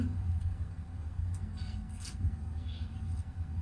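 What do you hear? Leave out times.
A toddler eating watermelon from a plastic spoon: soft wet chewing and mouth sounds, with scattered faint clicks of the spoon scooping the melon flesh.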